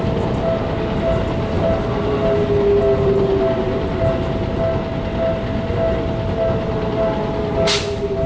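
Japanese level-crossing warning bell ringing in a steady repeating ding while an electric commuter train runs across, its wheels rumbling on the rails and a faint whine sliding slowly in pitch. A single sharp crack sounds near the end.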